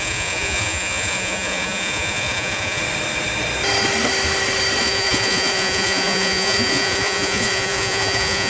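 Steady mechanical whirring with a hiss and a few fixed tones. It steps up abruptly about three and a half seconds in, and near the end gives way to a rougher noise with a few knocks.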